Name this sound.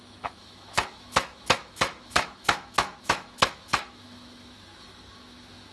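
meat mallet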